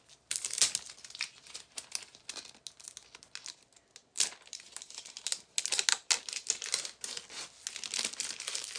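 Crinkling and tearing of a Miniverse capsule ball's wrapper being peeled off by hand, in irregular crackling spells.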